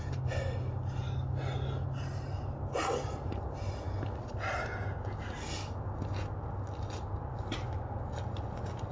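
A person breathing hard from exercise in cold air: short, irregular noisy breaths and movement sounds, the strongest about two and a half seconds in, over a steady low hum.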